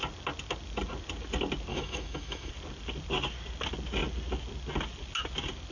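Small plastic clicks and rattles of a trunk-light connector and lamp housing being worked back on by hand, with one sharp click a little more than two-thirds of the way in as it snaps into place.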